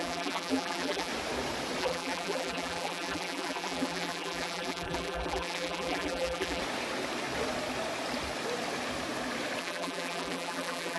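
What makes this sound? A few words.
stream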